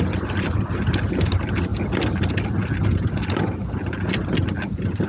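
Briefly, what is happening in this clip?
Rolling noise of a bicycle ride: a steady low rumble.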